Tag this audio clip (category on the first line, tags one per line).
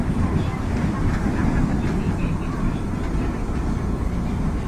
Soundscapes > Urban
train
women
voices
Manila
children
ambience
public-transportation
passengers
announcements
buzzer
men
Philippines
noisy
doors
kids
station
binaural
police-siren
people
soundscape
atmosphere
horn
platform
field-recording
noise
LRT